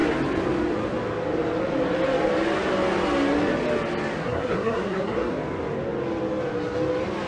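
Winged 360 sprint cars' V8 engines running on a dirt track, their pitch rising and falling as they drive through the turns.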